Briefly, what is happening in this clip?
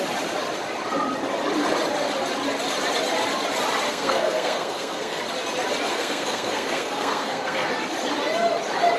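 Crowd chatter: many voices talking at once in a steady, indistinct babble with no single clear speaker.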